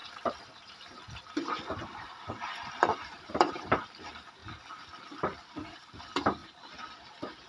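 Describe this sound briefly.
Frogs and eels frying in oil in a steel wok, a steady sizzle, with a metal spatula scraping and knocking against the pan at irregular moments as the food is stirred.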